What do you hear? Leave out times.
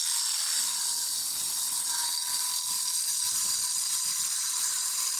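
Automatic CNC wood-turning lathe cutting a spinning wooden blank: a steady hiss of the tool shaving wood over the whine of the machine's motors.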